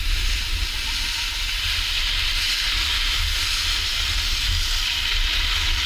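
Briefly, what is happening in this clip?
Wind buffeting the microphone of a camera moving fast down a ski slope, a gusty rumble throughout, with the hiss of snowboard edges scraping over packed snow swelling and fading.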